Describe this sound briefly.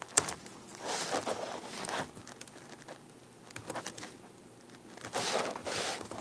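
Typing on a laptop keyboard: soft, irregular key clicks and taps.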